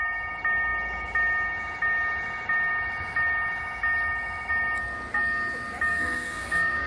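Railway level-crossing warning bell ringing, a struck ding about one and a half times a second with a ringing tone after each stroke, over a low rumble. About four and a half seconds in, one of its ringing pitches drops out and the tone changes.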